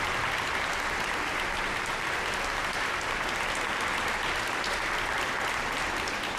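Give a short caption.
Audience applauding steadily.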